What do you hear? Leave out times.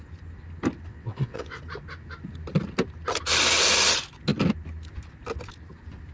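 Light clicks and clinks of hand tools and parts being handled.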